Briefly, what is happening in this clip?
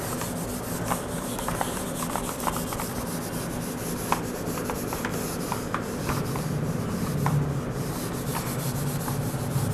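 Handheld whiteboard eraser rubbing across a whiteboard in repeated wiping strokes, with scattered light clicks.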